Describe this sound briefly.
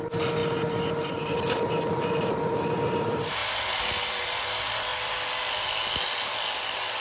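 A wood lathe spins with a steady hum while a hand turning tool scrapes and cuts a chisel-handle blank.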